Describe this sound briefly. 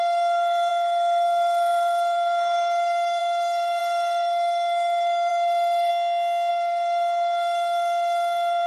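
Federal Signal STH-10 mechanical outdoor warning siren sounding one steady, unwavering tone at full speed during its weekly test.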